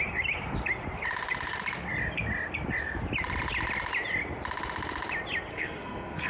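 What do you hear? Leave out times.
Downy woodpecker drumming on a tree trunk.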